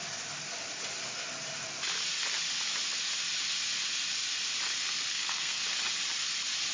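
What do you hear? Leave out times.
A few light clicks and knocks.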